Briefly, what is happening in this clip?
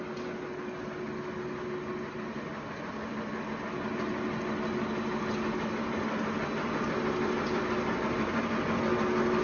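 XY-OQ-7000-A automatic glue-lamination napkin tissue machine running: the steady mechanical noise of its rollers, folding and transfer parts, with a steady low hum underneath.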